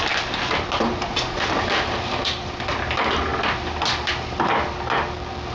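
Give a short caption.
Sharp metal clicks and knocks as a gas spring's rod is unscrewed from the yoke of a Stryker stretcher with 7-inch vise grips.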